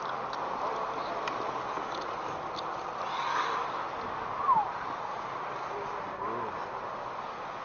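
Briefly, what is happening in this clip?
Indoor ice rink ambience picked up by a referee's helmet camera.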